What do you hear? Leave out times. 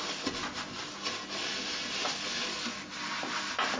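Scouring sponge scrubbing the inside of a microwave oven in uneven strokes, rubbing a baking-soda cleaning paste over the walls and floor, with a few light knocks.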